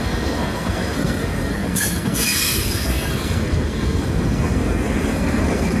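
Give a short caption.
Freight cars rolling past close by: a steady rumble and rattle of wheels on rail.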